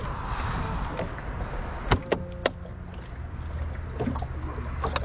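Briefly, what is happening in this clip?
Steady low rumble of wind and water around a small fibreglass skiff.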